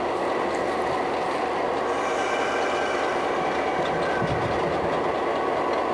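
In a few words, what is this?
diesel locomotive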